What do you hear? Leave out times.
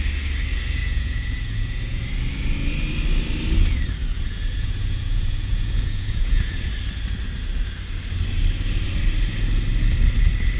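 Honda Africa Twin CRF1000L's parallel-twin engine running under way, with a steady low rumble.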